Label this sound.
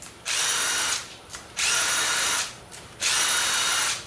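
cordless drill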